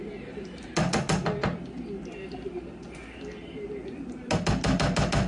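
A spatula clicking and scraping against a jar as cheese sauce is scooped out. There are two quick runs of clicks, one about half a second in and one near the end.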